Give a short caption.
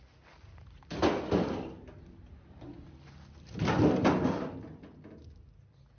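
Cut tree branches and log pieces being dropped onto a metal hand cart.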